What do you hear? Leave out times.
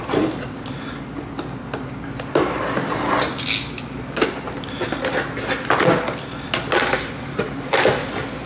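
Cardboard box being opened and handled by hand: its flaps scrape and rustle, with scattered knocks and taps.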